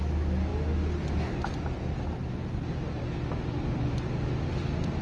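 A steady low engine rumble, like a vehicle engine running close by, over a noisy background.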